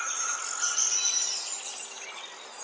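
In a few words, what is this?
pencil writing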